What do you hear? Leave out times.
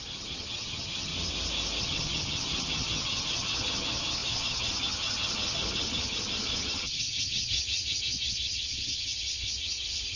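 Chorus of bear cicadas (kumazemi, Cryptotympana facialis) calling together.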